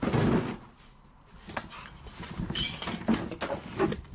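Cardboard box flaps pulled open with a loud scraping rustle, then hands rummaging through the contents of the box: a run of rustles and light knocks.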